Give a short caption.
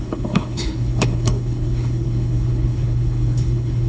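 A few light, scattered clicks and taps, over a steady low hum.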